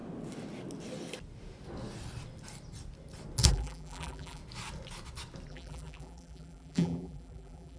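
Close-up kitchen food-prep handling sounds: small clicks and wet squishes, with one heavy thud about three and a half seconds in and two lighter knocks near the end.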